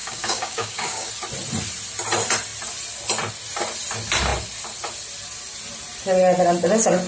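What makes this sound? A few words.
stirring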